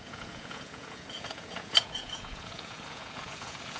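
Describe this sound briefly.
Portable cartridge gas camp stove burning under a metal kettle.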